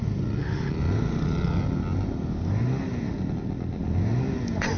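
Motorcycles and a scooter riding past one after another on a dirt track, their engines rising and falling in pitch as each goes by.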